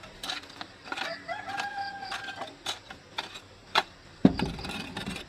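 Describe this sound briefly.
Irregular sharp knocks and taps.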